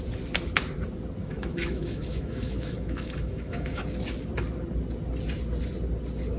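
Soft handling sounds of dusting raw fish pieces with cornstarch: scattered light clicks of a metal spoon scooping from a can and the hand rubbing and patting the fish on a plastic cutting board, over a faint steady hum.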